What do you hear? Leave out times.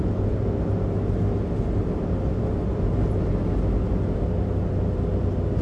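Steady in-cabin road noise of a car cruising on an expressway: an even low rumble of tyres and engine with a faint steady hum.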